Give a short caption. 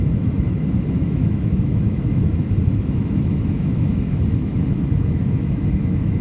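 Steady cabin noise of a Boeing 737-800 in flight, heard from a seat over the wing: a low, even rumble of airflow and its CFM56 turbofan engines, with a faint steady high whine above it.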